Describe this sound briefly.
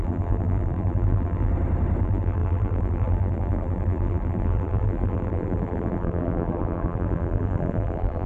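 Motorcycle engine running under way, with wind and road noise.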